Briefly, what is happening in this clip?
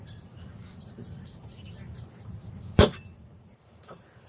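Cleaver chopping garlic on a round wooden chopping block: three single heavy knocks.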